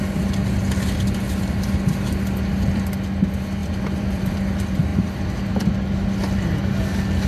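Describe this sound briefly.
Steady cabin hum inside an Airbus A350-900 during pushback, with one constant low tone and a few faint clicks.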